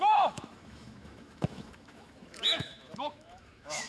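Footballers shouting during a small-sided training game: a loud high call just after the start and another about two and a half seconds in. Between them comes a single sharp kick of a football.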